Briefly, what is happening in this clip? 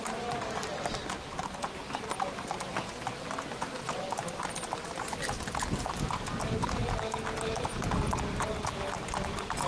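Hooves of Arabian racehorses clip-clopping on a paved path as several horses are walked by hand, a steady run of hoofbeats throughout.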